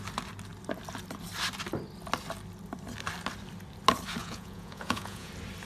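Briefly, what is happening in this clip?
Salad being tossed with plastic salad servers in a plastic tub: irregular knocks, clicks and scrapes of the servers against the tub and each other as the dressed leaves and vegetables are mixed, over a low steady hum.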